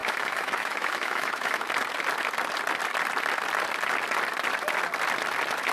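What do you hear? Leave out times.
Studio audience applauding, a dense, steady clatter of many hands clapping.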